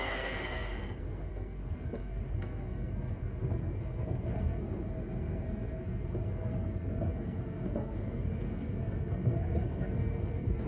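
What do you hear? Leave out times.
A ScotRail Class 380 electric multiple unit approaching along the platform, its high whine growing louder.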